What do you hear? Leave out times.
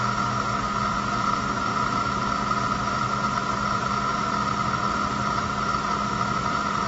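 Steady machine-like hum with a constant high-pitched whine over a hiss, unchanging throughout.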